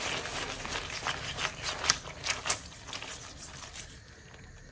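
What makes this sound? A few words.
pan of pasta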